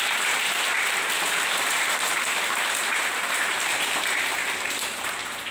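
A hall audience of students and teachers applauding, a dense patter of many hands clapping that thins out and fades toward the end.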